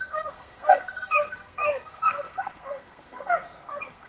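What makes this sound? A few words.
dog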